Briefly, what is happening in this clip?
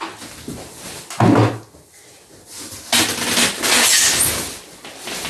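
Cardboard box and packing rustling and scraping as an embroidery machine is unpacked.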